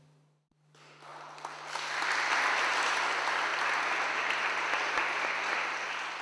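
Audience applauding: the clapping starts about a second in, swells to full strength within another second, keeps going, and eases off near the end.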